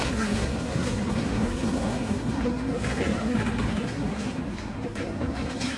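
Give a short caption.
Tram running along street rails, heard from inside the car: a steady rumble and low hum, with a few sharp clicks from the wheels along the track.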